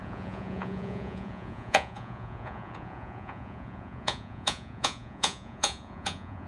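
Hammer blows knocking out the brake shoe link pins of a windmill's wooden brake wheel. One sharp blow comes about two seconds in, then a steady run of blows, about two and a half a second, from around four seconds on.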